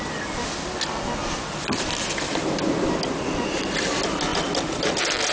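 Handling noise: a few scattered light clicks and a short rustle of cloth near the end, as stitched fabric is held and pulled about near a hand-crank sewing machine. One click about one and a half seconds in is sharper than the rest.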